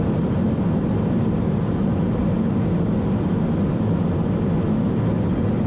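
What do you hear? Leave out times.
Steady cabin drone of a Cessna P210 Silver Eagle's Rolls-Royce turboprop engine and propeller in cruise flight, heard from inside the cockpit. A few faint steady high tones run over the drone.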